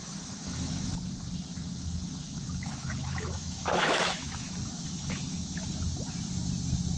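A hooked blue catfish being reeled in to a boat: faint reel clicks, then a short splash about three and a half seconds in, over a steady low rumble.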